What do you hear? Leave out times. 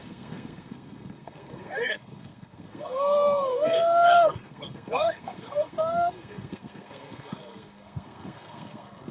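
Wind buffeting the microphone over the rush and slap of water along the hull of a 22-foot Chrysler sailboat under sail.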